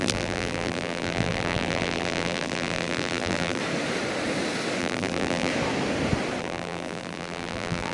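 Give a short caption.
Steady rush of sea surf breaking on the beach below, with some wind on the microphone.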